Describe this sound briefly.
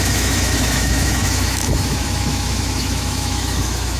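BMW E36 318is four-cylinder 16-valve engine idling steadily, heard with the bonnet open.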